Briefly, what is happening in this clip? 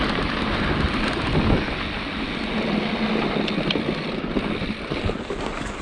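Electric mountain bike riding on a dirt trail: its tyres rolling over the dirt under steady wind noise on the microphone.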